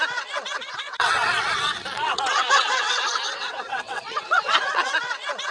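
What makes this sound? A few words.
crowd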